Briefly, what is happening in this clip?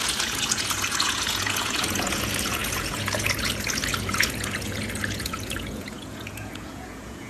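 Water poured from a plastic pitcher into a thin plastic bag, filling it to be frozen into ice.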